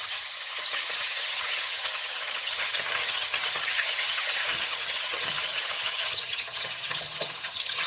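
Rohu fish tail pieces sizzling steadily as they fry in hot mustard oil in an aluminium kadai. A spatula moves among the pieces near the end, with a few light taps against the pan.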